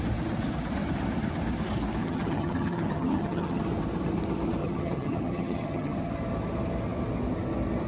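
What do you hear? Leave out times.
Case IH 2388 Axial Flow combine harvester running under load while harvesting barley, its six-cylinder turbocharged Cummins engine and threshing drives making a steady, loud mechanical drone.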